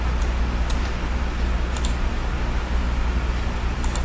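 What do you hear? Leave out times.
A handful of single computer mouse clicks, spaced irregularly, over a steady low hum.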